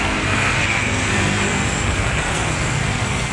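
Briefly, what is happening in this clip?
A road vehicle's engine running loudly and steadily close by: a dense, even rumble.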